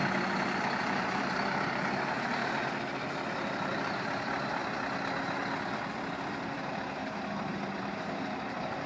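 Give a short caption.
Scania R620 truck's V8 diesel engine idling steadily, growing louder.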